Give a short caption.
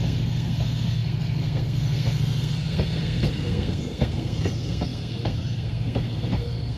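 TransPennine Express passenger train pulling out of the station past the platform.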